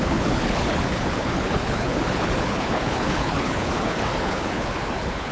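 Ocean surf: a steady rushing wash of breaking waves with no distinct crashes.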